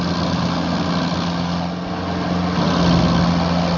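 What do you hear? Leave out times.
Rayco stump grinder running at speed, its cutter wheel grinding into a tree stump.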